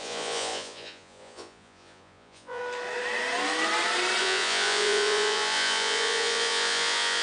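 Dibea F6 cordless stick vacuum switched on with a click about two and a half seconds in. Its motor whine rises in pitch as it spins up, then runs steadily with a strong airflow hiss as the cleaning head pushes into a pile of oats and dust bunnies on a bare floor.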